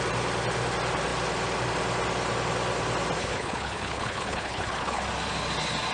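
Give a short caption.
International DT466 six-cylinder diesel engine of a 1984 International S1900 truck being started.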